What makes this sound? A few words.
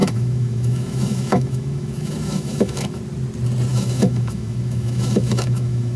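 knife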